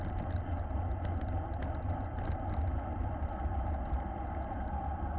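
Steady wind noise buffeting a bike-mounted action camera's microphone while riding in a road-race bunch at about 45–50 km/h, a deep rumble mixed with tyre and road noise, with scattered faint clicks and rattles.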